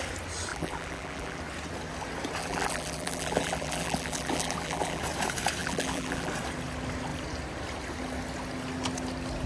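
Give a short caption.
Steady rush of river current with scattered small splashes from a hooked trout thrashing at the surface.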